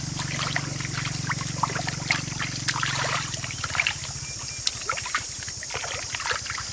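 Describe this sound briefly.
Muddy water splashing and dribbling as a plastic basket is scooped through a shallow pool and lifted out, with irregular splashes and drips throughout. A steady high-pitched background hum runs underneath.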